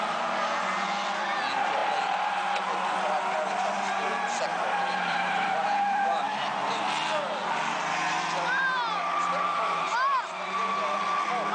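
Euro Rod race cars' engines running as they come through the bend, with short tyre squeals in the last few seconds.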